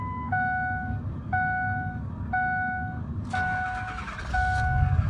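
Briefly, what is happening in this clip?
Warning chimes in a 2003 Ford F-350's cab as the key is turned: one longer tone.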